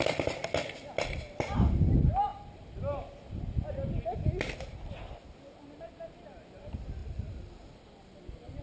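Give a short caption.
Paintball play: groups of sharp pops and snaps with rustling movement.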